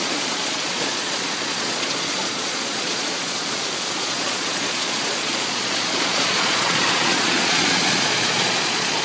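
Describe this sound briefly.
Steady rain falling.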